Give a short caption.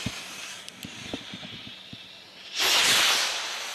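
Firehawk Explorer sky rocket going off.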